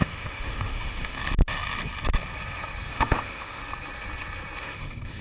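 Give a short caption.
Wind buffeting the microphone of a small camera on an RC helicopter.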